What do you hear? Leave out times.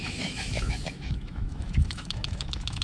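A small dog panting in quick, even breaths.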